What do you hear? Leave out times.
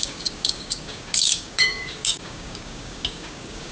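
Sharp clinks and taps of a wire egg separator, a spoon and a spatula against glass mixing bowls, some ringing briefly. They come in short clusters with quiet gaps between.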